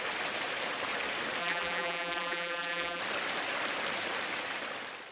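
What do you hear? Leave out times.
Water pouring over a low rock ledge into a creek.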